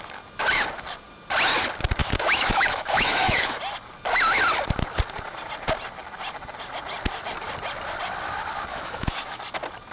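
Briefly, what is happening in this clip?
A radio-controlled 4x4 Slash VXL truck's brushless electric motor and drivetrain whining, the pitch rising and falling with the throttle. Many sharp clicks and crackles run through it.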